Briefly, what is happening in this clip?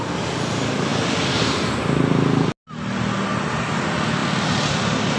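Road traffic passing close by: buses, cars and motorbikes driving past.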